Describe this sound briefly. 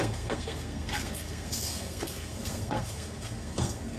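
Hard plastic casing pieces of an Epson L1300 printer knocking and clattering as they are handled and set down: a string of sharp clacks.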